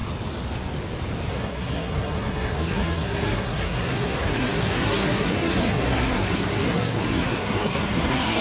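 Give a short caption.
Ocean surf washing onto the shore, with wind rushing over the microphone.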